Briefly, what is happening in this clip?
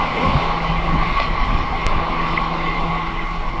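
Shallow seawater sloshing and lapping around a person wading chest-deep, with wind buffeting the microphone and a faint steady hum underneath.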